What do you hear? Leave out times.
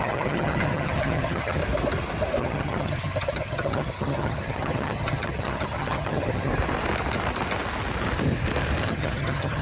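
A 15-inch-gauge miniature steam locomotive and its train of coaches running past close by.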